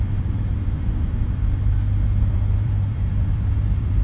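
A steady low hum with no distinct clicks or taps.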